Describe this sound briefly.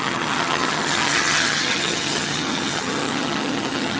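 Steady city street traffic: cars, buses and trams passing a busy crossing.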